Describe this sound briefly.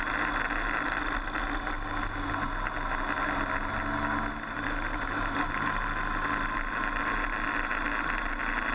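Motorcycle engine running under way on the road, mixed with steady wind rush.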